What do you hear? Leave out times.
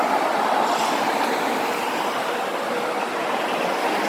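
Passing road traffic on a city street.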